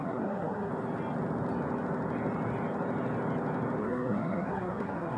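Steady road and engine noise inside the cabin of a moving vehicle at highway speed.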